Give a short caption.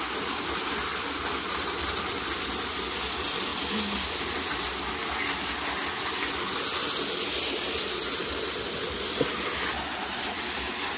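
Steady rush of a small waterfall pouring into a rock pool.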